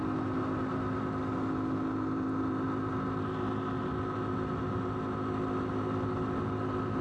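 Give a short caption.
Lifan X-Plore 200 enduro's single-cylinder four-stroke engine running steadily at highway cruising speed, with wind rushing past.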